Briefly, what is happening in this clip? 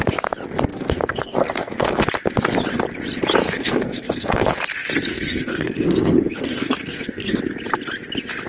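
Wooden toy train track and small toy trains clicking and clattering as they are handled and pushed on a hardwood floor, in irregular small knocks.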